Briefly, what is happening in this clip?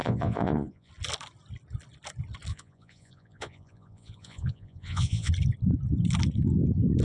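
Seawater sloshing and splashing against a small fishing boat.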